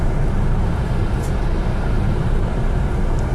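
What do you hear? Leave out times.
Interior ride noise of a city bus driving along.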